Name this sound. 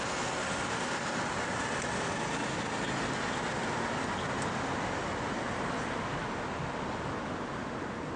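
tram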